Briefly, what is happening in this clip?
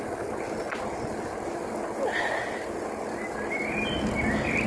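Bicycle ride on tarmac.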